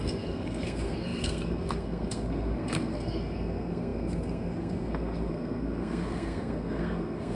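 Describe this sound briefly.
Close-up eating of instant yakisoba noodles off a fork.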